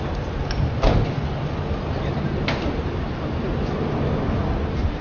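Busy city street ambience: a steady hum of traffic and pedestrians. Two sharp metallic bangs cut through it, the louder about half a second in with a brief ring and a second just under two seconds later.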